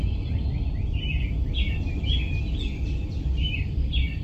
Soundscapes > Nature
Birds in the Morning-Nature Sounds
This soundscape captures a 5 minute field recording of Midwestern American birds in the Springtime morning.
Peaceful, Birds, Field-recording, Birdsong, MidwesternBirds, MorningBirds, Nature, Morning